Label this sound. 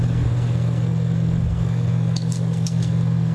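sanding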